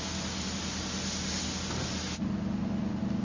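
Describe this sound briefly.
Steady workshop machinery hum.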